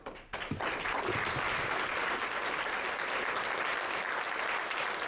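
Audience applauding: a few scattered claps, then full, steady applause from about half a second in.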